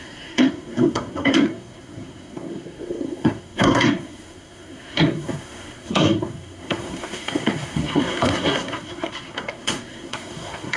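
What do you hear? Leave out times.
A spanner working a tight plastic back nut on a toilet fill valve's threaded shank under the cistern: irregular clicks, knocks and short scrapes of metal against plastic.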